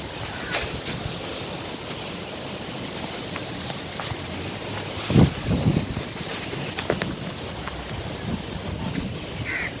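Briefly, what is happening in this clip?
Steady high-pitched chorus of insects, a continuous pulsing buzz.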